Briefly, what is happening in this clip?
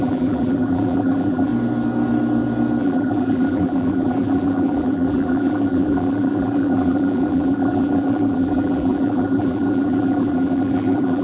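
Electric potter's wheel running, its motor giving a steady hum with a faint high whine.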